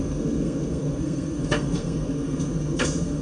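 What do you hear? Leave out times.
DDZ double-deck electric train heard from the driver's cab while running.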